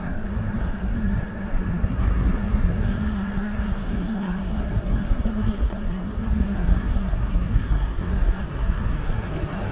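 Kawasaki Z400's parallel-twin engine running at steady revs with rushing wind, as the bike rolls down a steep grade with little throttle, using engine braking.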